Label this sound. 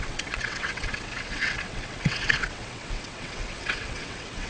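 footsteps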